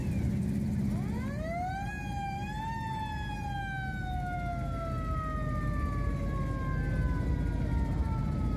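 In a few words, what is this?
siren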